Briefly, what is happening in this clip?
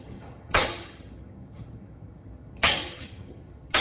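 Staple gun firing into the wooden frame of a lattice panel, fastening a sheet of paper along its edge.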